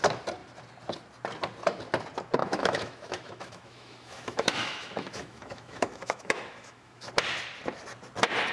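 Irregular sharp plastic clicks and taps with brief rustling between them: plastic push clips being pressed into the closeout panel under a car's hood.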